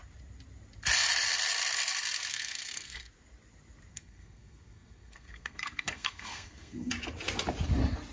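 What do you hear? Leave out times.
Small clicks and knocks of diecast toy cars and their packaging being handled.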